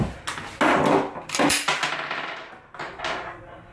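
Sharp clicks and knocks of a SCCY CPX-1 9mm pistol being handled for maintenance, with several separate clicks, the loudest about a second in and again a little later, then quieter ones toward the end.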